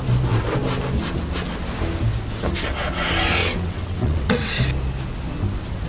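Chef's knife sawing back and forth through a soft chocolate sponge roll cake on a wooden cutting board: a run of quick rasping strokes, about five a second, then two longer scrapes as the cut finishes.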